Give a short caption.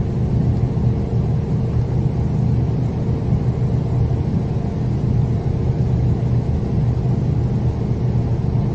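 Steady low machinery hum of a moored ship, an even drone with a steady pitch that does not change.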